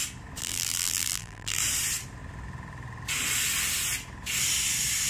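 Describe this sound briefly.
Airbrush spraying white cocoa butter, fed by a compressor set at 50 psi.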